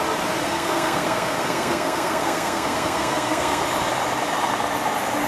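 Diesel train running, a steady, loud noise of wheels and machinery with faint steady tones through it.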